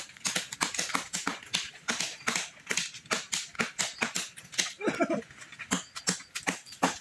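Rapid, irregular sharp clicks and snaps, about three or four a second, with a short rising-and-falling pitched sound about four and a half seconds in.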